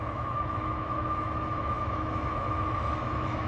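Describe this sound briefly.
Diesel freight locomotives approaching and passing, their rumble and a steady whine growing louder.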